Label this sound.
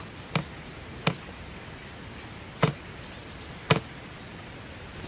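wooden sticks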